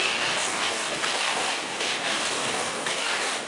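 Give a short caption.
Long rake of loaded open coal wagons of a freight train rolling past at speed. The wheels make a continuous rhythmic clickety-clack over the rail joints, with a rolling rumble beneath.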